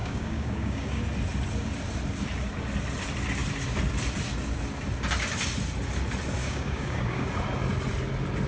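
Steady low rumble of vehicle engines and traffic across a parking lot, with a short hiss just past halfway.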